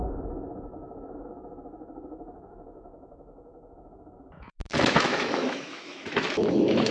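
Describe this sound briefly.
Mountain bike tyres crunching and rattling over a dry dirt and rock trail as riders pass, in several passes broken by abrupt cuts, with quieter muffled stretches between them.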